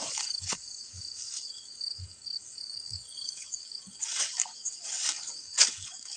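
Insects trilling steadily at a high pitch, with footsteps thudding and grass and leaves rustling underfoot as someone walks through vegetation. The loudest rustle comes about five and a half seconds in.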